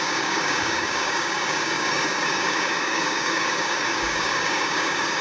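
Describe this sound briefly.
Old CRT television hissing with loud, steady static noise that does not change.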